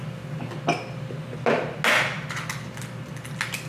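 A hen's egg being cracked into a plastic mixing bowl: a few sharp taps of shell, then a short crackle as the shell is broken open, about two seconds in.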